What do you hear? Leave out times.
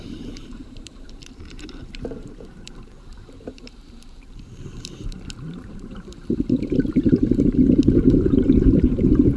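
Scuba regulator exhaust bubbles heard underwater.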